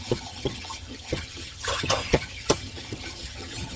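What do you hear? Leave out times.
Repeated sharp knocks of a machete blade striking and splitting green bamboo poles.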